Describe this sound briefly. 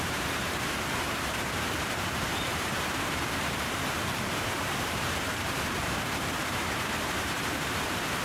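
Steady, even rushing noise at a constant level, with no distinct calls, splashes or other events standing out.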